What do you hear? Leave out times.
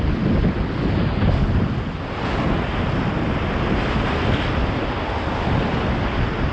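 Whitewater rapids rushing and splashing around a kayak's bow as it runs through the waves, with wind buffeting the microphone.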